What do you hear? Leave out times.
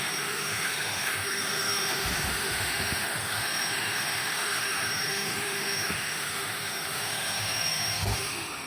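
Plastic clicks and knocks of the filter and dust cup being fitted back onto a DeWalt DCV501HB 20V cordless hand vacuum.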